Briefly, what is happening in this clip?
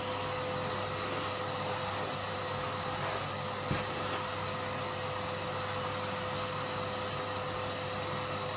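Numatic Hetty tub vacuum cleaner running steadily with a constant motor whine while its nozzle is worked over stair carpet. A few sharp knocks come from the nozzle bumping the steps.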